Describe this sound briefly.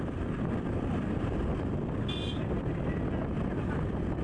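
Street traffic heard while moving along the road: a steady, loud low rumble of vehicles and road noise.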